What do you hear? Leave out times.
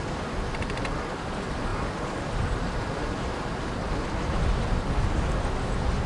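Wind buffeting the microphone in uneven low rumbles.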